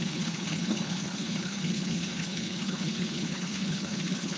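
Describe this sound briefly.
2012 Kia Rio's GDI four-cylinder engine idling steadily while its cooling system is bled of air, the upper radiator hose being squeezed to work out the bubbles.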